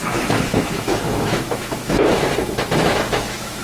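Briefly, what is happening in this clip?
Irregular knocks, thumps and rustling of people moving about a small room: footsteps and things being handled.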